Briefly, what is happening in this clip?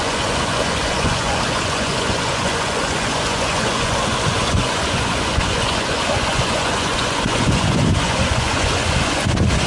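Muddy floodwater of a swollen wadi flowing steadily over its bed.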